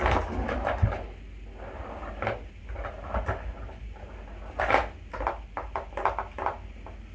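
Kittens pawing at a plastic ball-track toy: scattered light taps, clicks and rattles of paws on the plastic track, with a quick run of clicks about four and a half to six and a half seconds in.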